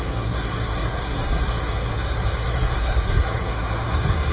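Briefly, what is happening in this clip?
Truck-mounted telescopic crane's diesel engine running steadily under load as it slews a suspended modular building section.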